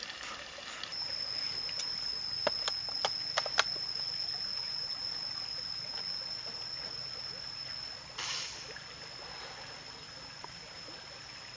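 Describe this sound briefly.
Scattered clicks, knocks and crackles from a wood fire under a lidded pan and from burning charcoal being set onto the pan's metal lid.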